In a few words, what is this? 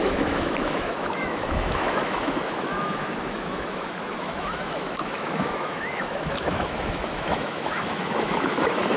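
waves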